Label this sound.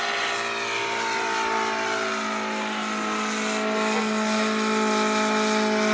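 model airplane engine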